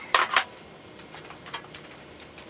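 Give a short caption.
Excello milling machine's end mill cutting rectangular tubing, loud and ringing in three surges with a steady motor hum beneath.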